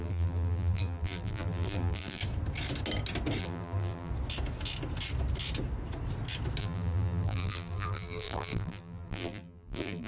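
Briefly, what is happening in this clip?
Ratchet wrench clicking as the lower mounting bolt of a rear shock absorber is run in and tightened.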